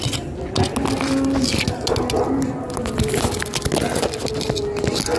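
Irregular clicks, taps and rubbing of fingers handling a phone close to its microphone, with a few louder knocks.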